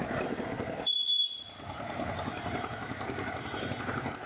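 Steady outdoor background rumble of road traffic. About a second in, the rumble cuts out for half a second while a short high tone sounds.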